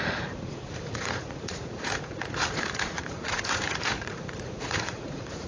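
Gan 356 M Lite magnetic speedcube being turned by hand: faint, quiet plastic clicks as the layers turn and snap into line, two or three a second at uneven intervals.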